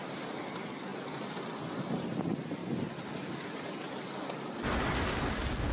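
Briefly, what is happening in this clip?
Hurricane wind and rain as a steady rushing noise.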